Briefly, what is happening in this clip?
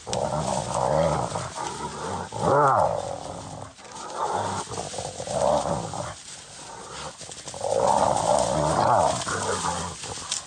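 A hyena and African wild dogs fighting.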